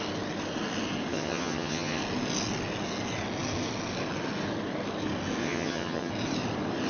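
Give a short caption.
Diesel shunting locomotive running slowly through the yard with a diesel locomotive and a coach in tow, its engine note steady.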